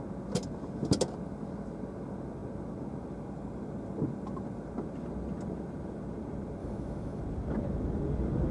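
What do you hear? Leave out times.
Car driving, heard from inside the cabin.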